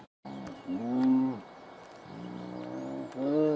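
Two drawn-out distress calls, each under a second, from a young prey animal being held down and suffocated by lions: one about half a second in and one near the end.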